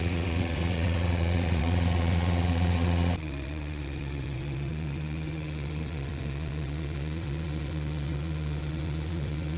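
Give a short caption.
Skid-steer loader's engine running steadily.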